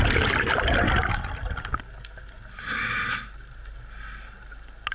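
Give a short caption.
Scuba regulator exhalation.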